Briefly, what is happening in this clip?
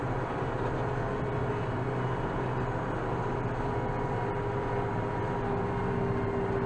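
Kubota M7060 tractor's four-cylinder diesel engine running steadily under way, heard from inside the cab.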